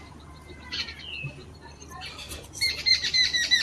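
An animal's chattering call: rapid runs of short high chirps, about seven a second, one bout fading out just after the start and another beginning about two and a half seconds in, with a few faint single chirps between.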